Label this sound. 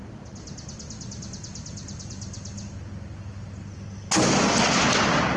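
rifle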